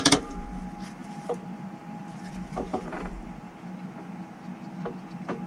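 Paintbrush rinsed in a water pot, a short clatter of the brush against the pot, followed by a few faint small clicks of handling, over a low steady hum.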